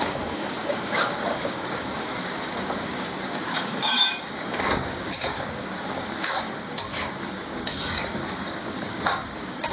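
Chicken, carrots and chayote sizzling in a metal wok while a metal ladle stirs them, with a steady frying hiss and scattered scrapes of the ladle against the pan. A little over three and a half seconds in, the ladle strikes the wok with a ringing clank.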